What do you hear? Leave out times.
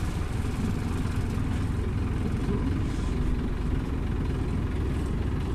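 Scania OmniLink CK270UB city bus heard from inside the passenger cabin: a steady low rumble of engine and running gear.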